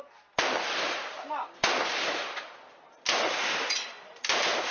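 AK-47 assault rifle (7.62×39mm) fired single shot by single shot: four sharp cracks about a second and a quarter apart, each trailing off in a long echo.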